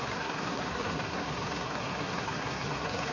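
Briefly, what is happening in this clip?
A rooster crows.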